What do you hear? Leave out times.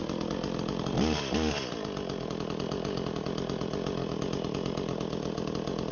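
Echo two-stroke gasoline chainsaw starting: it catches, stumbles for a moment.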